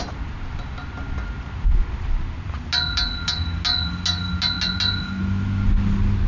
Nea Paralia (Garden of Sound), Thessaloniki, Greece - Playing with sound sculptures during a sounwalk with friends
The Garden of Sound has a lot of sound sculptures, we had a great time with them during a soundwalk for World Listening Day 2012.
Salonika, Greece, 19 July 2012